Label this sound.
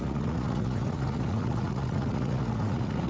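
airplane engine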